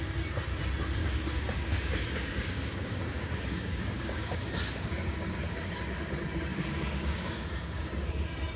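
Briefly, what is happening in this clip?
Loaded crude-oil tank cars of a heavy freight train rolling past close by: a steady rumble of steel wheels on rail with clickety-clack over the rail joints.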